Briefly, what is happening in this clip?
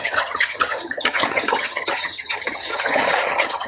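A group of piglets feeding, heads down at the floor, making a dense, uneven run of wet slurping and chewing noises.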